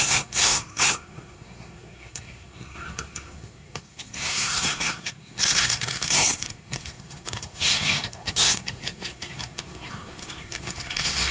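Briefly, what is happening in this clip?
Fishing reel drag buzzing as a hooked fish pulls line off against the bent rod.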